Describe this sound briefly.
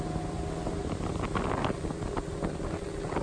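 Outboard motor of a small aluminium boat running steadily under way, with wind buffeting the microphone.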